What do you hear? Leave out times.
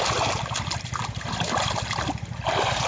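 Hands splashing and squelching in shallow muddy water, with irregular sloshing and trickling as the mud and water are stirred and scooped.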